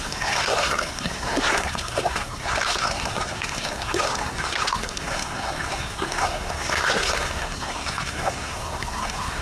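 Shallow river water splashing and sloshing as a cast net is hauled in by its rope and a person wades through the water. The splashes come irregularly and ease into a steadier flowing-water sound near the end.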